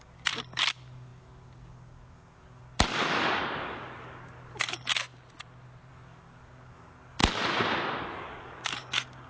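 Two .44 Magnum shots from a Marlin 1894 lever-action rifle, about four and a half seconds apart, each followed by a long echo. Between the shots come pairs of short sharp clacks as the lever is worked to eject and chamber the next round.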